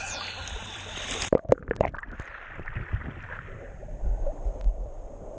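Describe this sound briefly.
Water noise picked up by a camera moving with a snorkeler.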